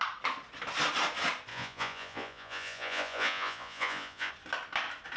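JB Weld epoxy package being unpacked by hand: an irregular run of crinkling, tearing and rustling packaging.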